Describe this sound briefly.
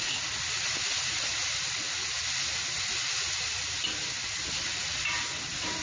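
Shredded cabbage and carrots sizzling steadily in a hot wok while being stir-fried with a metal spatula, which scrapes and clinks against the pan a few times.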